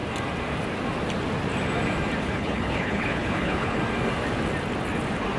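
Steady rush of city road traffic.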